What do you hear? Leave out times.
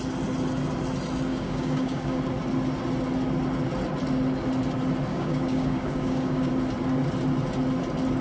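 Flux-cored arc welding with CO2 shielding gas on a vertical joint: the arc crackles steadily and without a break, over a steady low hum.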